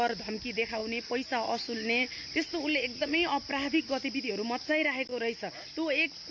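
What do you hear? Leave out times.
A woman talking continuously, with a steady high chirring of insects underneath.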